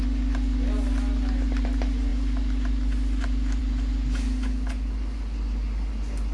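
Steady low electrical hum in the background, with a few faint, scattered ticks of a small screwdriver turning the screws in a laptop's plastic bottom panel.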